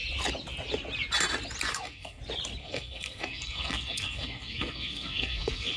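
Close-up eating sounds: chewing and a spoon clicking against a metal tray, with birds chirping steadily in the background.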